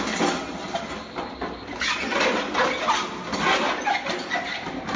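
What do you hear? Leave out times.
Dense, harsh scraping and clanking of objects worked by hand inside a large old brass pot, full of sharp clicks.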